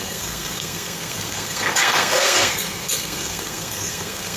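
Thick masala gravy with fried sandge sizzling faintly in an open pressure cooker pan, with a short, loud clatter about two seconds in.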